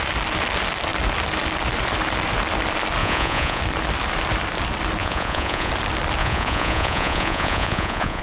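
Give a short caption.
Rain falling on a surface: a steady hiss made of many small, rapid ticks, over a low rumble.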